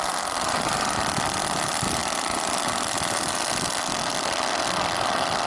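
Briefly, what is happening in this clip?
The four engines of a large-scale radio-controlled B-17 model run steadily at low power as it taxis, giving a continuous even drone.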